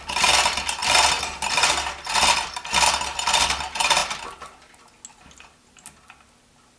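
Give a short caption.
Chain hoist being worked.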